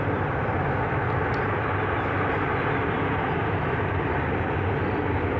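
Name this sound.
aircraft engine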